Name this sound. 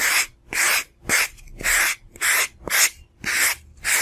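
sandpaper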